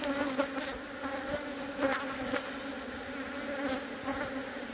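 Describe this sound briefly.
A mass of Korean native honeybees (Asian honeybees) buzzing around an opened wooden box hive, a steady, slightly wavering hum. The colony is stirred up and defensive, stinging after being disturbed.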